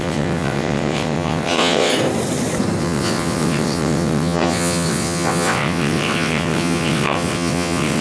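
Commercial kitchen cooking: food sizzling in a hot pan, with scattered clinks of utensils and pans over a steady hum.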